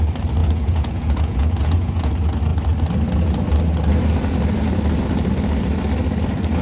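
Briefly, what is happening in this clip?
Drag-race V8 of a first-generation Chevrolet Camaro running hard with a deep, steady rumble through a burnout.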